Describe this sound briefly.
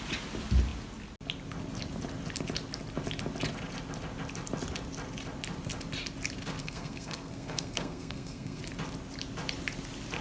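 Cat licking and chewing soft wet cat food from a ceramic bowl: faint, quick wet clicks and smacks of the tongue and jaws, scattered through.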